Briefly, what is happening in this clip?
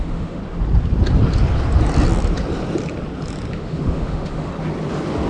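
Sea waves washing against the concrete blocks of a breakwater.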